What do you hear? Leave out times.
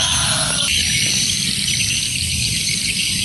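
A flock of edible-nest swiftlets twittering as they feed overhead: a dense, high chatter of short chirps.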